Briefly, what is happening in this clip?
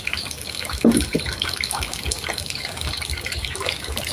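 Hands squeezing and kneading rice-flour dough in a stainless steel bowl, with a few sharp knocks against the bowl.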